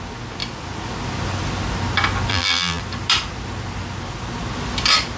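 Metal hand tools (sockets, T-handle wrenches and bars) clinking against each other as they are picked through and handled. There are a few sharp clinks one and a half to two and a half seconds in and a quicker cluster near the end, over a steady low hum.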